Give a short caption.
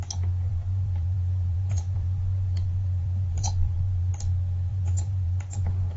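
Computer mouse clicking, about ten short sharp clicks at uneven intervals, as plugin checkboxes are ticked one after another. A steady low hum runs underneath.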